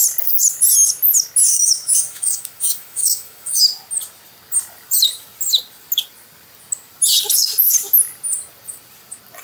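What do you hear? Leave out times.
Young long-tailed macaque screaming.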